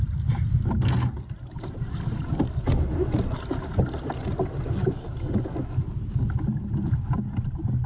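Wind rumbling on the microphone of a small outrigger canoe at sea, over water lapping at the hull, with scattered small knocks and splashes.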